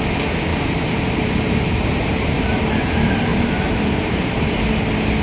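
Steady rumble of city traffic, heavy in the low end, holding even throughout with no distinct events.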